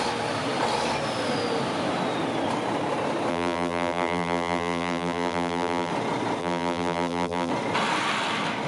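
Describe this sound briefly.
Diesel engine of a 1995 Mack RD688S tri-axle dump truck idling steadily.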